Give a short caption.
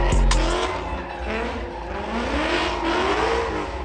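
Ford Mustang doing donuts.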